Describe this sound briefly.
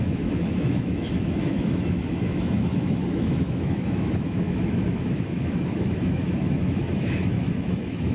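Steady cabin noise inside a jet airliner: the turbofan engines and rushing airflow make a loud, even rumble with a constant low hum underneath.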